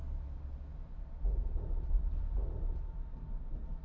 Bösebrücke, Bornholmer Str., Berlin, Deutschland - Bösebrücke Under
A sunny November afternoon.
The large space under the bridge swings in deep blows from the traffic above.
People, dogs, and the sounds of Bornholmerstrasse station fill the place.
If you know the place, you can feel the current lockdown in the way humans use it.
12 November 2020